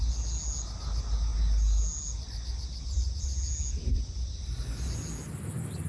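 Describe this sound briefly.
Insects chirping.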